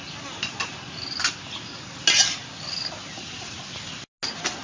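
A utensil stirring and scraping lotus root in a frying pan, with light sizzling and a few clinks, the loudest about two seconds in. The sound drops out for a moment near the end.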